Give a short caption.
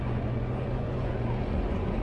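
Ford pickup truck's engine held under throttle while its rear tires spin on the slick, wet boat ramp without getting traction.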